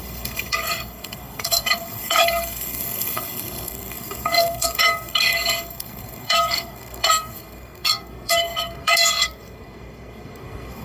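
Meat and potatoes frying in a pan, with a metal utensil stirring them and knocking against the pan in short, irregular ringing clinks. The clinks are most frequent in the second half.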